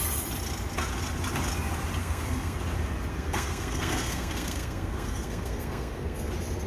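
A Metrolink train led by an F125 diesel locomotive rolls slowly past with a steady low diesel drone. Wheels click over the rail joints a few times, and a short high-pitched squeal comes near the end.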